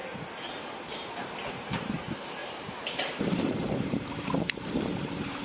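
Wind on the microphone with small waves breaking on a sandy shore, the rush of surf growing louder a little past halfway.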